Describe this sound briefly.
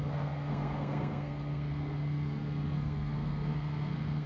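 Running noise inside a JR Kyushu 813 series 200-subseries electric train's motor car at speed: wheels rumbling on the rails under a steady hum from the traction motors.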